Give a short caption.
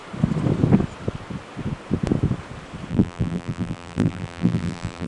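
Wind buffeting the camcorder microphone in irregular low rumbling gusts.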